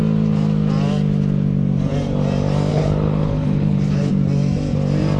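Dirt bike engine running at a steady speed while being ridden, its note holding level throughout.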